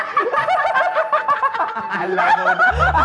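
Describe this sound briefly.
Two men laughing loudly and uncontrollably together in quick, repeated cackles.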